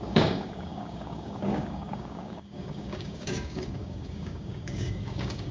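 A metal spatula stirring dal in a steel kadhai, with a sharp knock against the pan about a third of a second in, a lighter one a little later and a few faint clicks.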